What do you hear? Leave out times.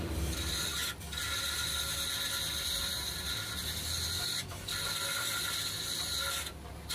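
Small high-speed grinder with a disc on a long extension shaft, running with a steady high-pitched whine as it grinds the cast iron of a tractor transmission housing. The sound drops out briefly several times.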